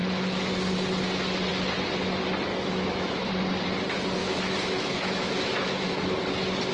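A riverboat's engine drones steadily under the rushing of its wash and wind, with a constant low hum that holds one pitch.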